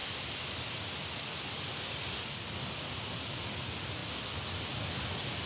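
White noise hissing from a small handheld Bluetooth speaker, picked up by a shotgun microphone as the speaker is moved around it for a polar-pattern test. The hiss swells up just after the start, holds steady, and fades near the end as the speaker moves off the front of the mic.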